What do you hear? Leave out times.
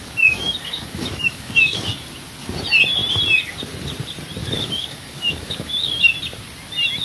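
Small forest songbirds giving short, high chirping calls, many times over, with faint low thuds underneath.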